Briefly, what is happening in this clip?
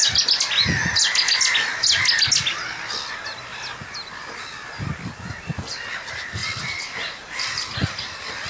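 A colony of black-headed gulls calling continuously, many harsh cries overlapping.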